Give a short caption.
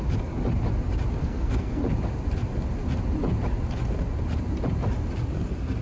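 Car driving slowly over a deep-snow road, heard from inside the cabin: a steady low rumble from the tyres and engine.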